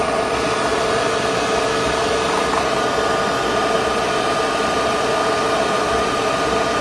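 Steady machine hum with several held tones over a constant hiss, unchanging throughout.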